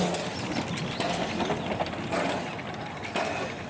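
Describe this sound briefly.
Rough, uneven rumble and clatter of a narrow-gauge steam train on the move, heard at an open carriage window, with scattered sharp clicks.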